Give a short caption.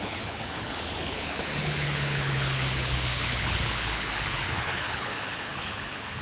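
Heavy rain falling steadily on pavement and a wet road.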